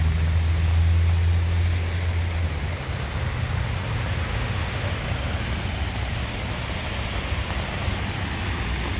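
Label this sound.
car engine, rain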